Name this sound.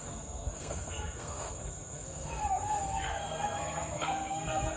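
beagles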